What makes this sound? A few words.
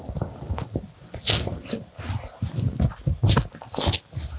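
clothing rustle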